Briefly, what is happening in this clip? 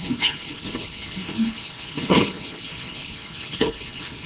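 Insects chirping outdoors in a loud, steady, high-pitched chorus that pulses rapidly and evenly. A few sharp clicks of a metal skimmer against the aluminium frying pot stand out.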